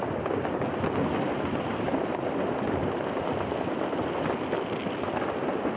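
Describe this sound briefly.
Massed New Year's Eve fireworks, rockets and firecrackers going off all around at once, a dense unbroken din of many overlapping bangs and crackles at a steady level.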